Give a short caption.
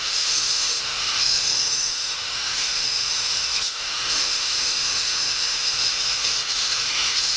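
A steady, loud hissing noise with no distinct hammer blows.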